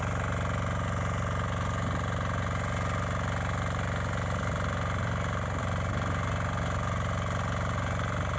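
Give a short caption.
Shrachi 6D3 power weeder's 6 HP single-cylinder diesel engine running steadily as its rotary tines work the soil between crop rows.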